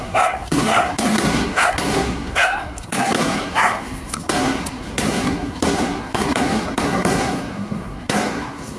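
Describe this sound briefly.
Fireworks bursting and crackling in quick succession, with a dog barking repeatedly throughout.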